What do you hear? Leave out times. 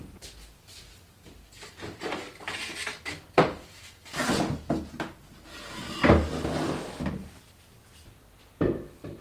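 Wooden offcuts knocking together and against a plastic storage box as they are rummaged through and pulled out: a string of separate knocks and clicks with a couple of longer scraping rustles.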